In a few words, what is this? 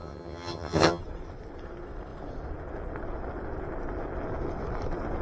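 e-scooter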